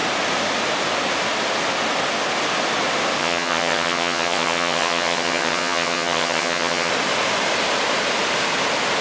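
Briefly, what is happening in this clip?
Steady rushing of a large waterfall, the Sainte-Anne River plunging in stages through the Sainte-Anne Canyon's rock gorge.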